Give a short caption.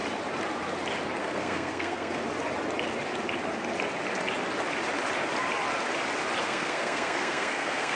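Audience applauding, a dense, steady clapping that keeps on without a break.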